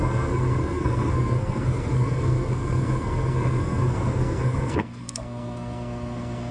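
Gas furnace motor running with a loud, steady low hum. It cuts off abruptly about four and a half seconds in, leaving a quieter, even hum.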